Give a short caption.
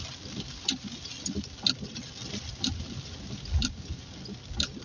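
Rain drops pattering irregularly on a car's roof and windscreen, heard from inside the cabin over the low rumble of the car driving on a wet road.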